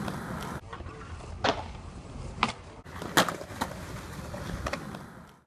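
Skateboard wheels rolling on a smooth concrete skatepark surface, with a few sharp clacks of the board hitting the ground. The sound fades to silence near the end.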